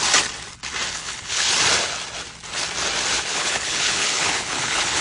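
Packaging crinkling and rustling as it is handled and unwrapped by hand, with brief lulls about a second in and again about halfway through.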